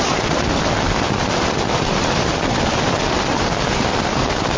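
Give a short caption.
Heavy rain falling steadily on the street and pavement: a dense, even hiss that holds for the whole stretch.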